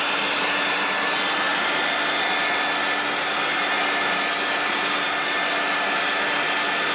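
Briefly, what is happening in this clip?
Steady drone of a drapery-cleaning machine's vacuum motor, with a constant hum, as its hose wand is worked over hanging curtain fabric.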